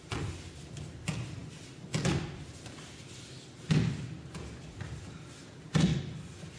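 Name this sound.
mat thuds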